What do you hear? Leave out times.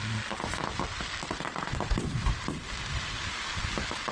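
Aerial fireworks display: shells bursting overhead with repeated sharp bangs over a continuous, dense crackling.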